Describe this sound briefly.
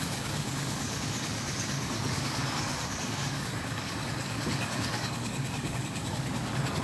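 Burrell steam traction engine running as it travels along a road: a steady, even mechanical noise throughout.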